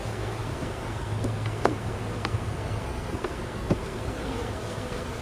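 Honeybees buzzing steadily around an open hive, with a few sharp clicks as a metal hive tool pries between the wooden frames.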